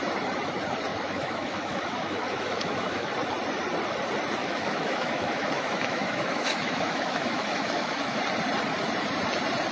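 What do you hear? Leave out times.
Floodwater of the Ravi river rushing past in a steady, unbroken roar of moving water, the river running in high flood.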